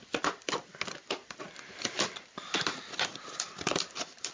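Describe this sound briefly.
Stiff clear plastic blister packaging being cut open with scissors and handled, crinkling and crackling in an irregular run of sharp clicks and snaps.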